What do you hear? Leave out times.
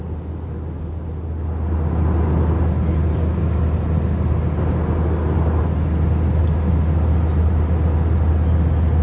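Airbus A321 cabin noise at cruise: a steady low drone from the engines and the airflow.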